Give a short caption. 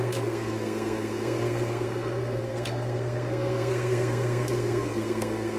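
Bobcat E10 mini excavator's diesel engine running steadily under hydraulic load while the boom swings and digs, its hum shifting slightly a couple of times as the load changes. A few faint clicks over it.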